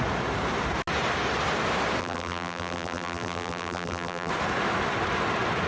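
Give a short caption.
Small sea waves breaking and washing up a sandy beach.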